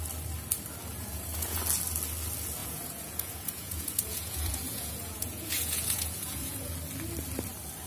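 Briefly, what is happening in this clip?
Bread omelette sizzling in oil in a nonstick frying pan, a steady hiss, with a few sharp clicks and scrapes of a slotted metal spatula against the pan as it is turned.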